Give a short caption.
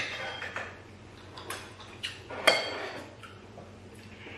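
Eating at a table: a spoon clinking and scraping against ceramic plates in short, irregular knocks, with the small sounds of hands working food. A low steady hum runs underneath.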